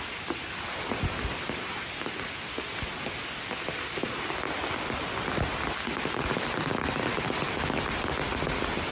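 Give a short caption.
Steady rain falling, with many loud single drops striking close by on an umbrella overhead.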